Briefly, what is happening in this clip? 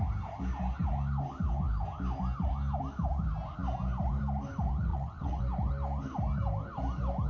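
Siren sounding a fast yelp.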